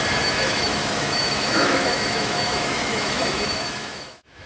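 Steam hissing steadily from C32-class steam locomotive 3265 as it stands at the platform, fading out about four seconds in.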